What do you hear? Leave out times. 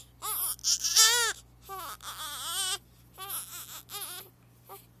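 A baby crying in a series of short wails.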